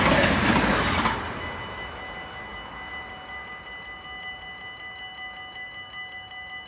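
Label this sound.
crossing bell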